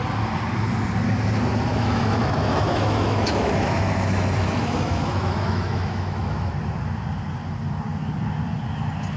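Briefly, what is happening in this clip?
Road traffic going by on a highway: vehicles swell past and fade.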